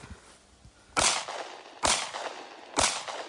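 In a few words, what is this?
handgun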